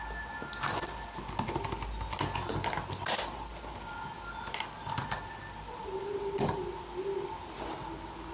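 Typing on a computer keyboard: a quick run of key clicks over the first few seconds, the loudest keystroke about three seconds in, then a few scattered key presses, one sharp one past the middle.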